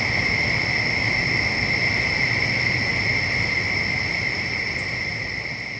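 Crickets trilling steadily in one unbroken high tone over a faint low rumble; it fades in at the start and fades out at the end.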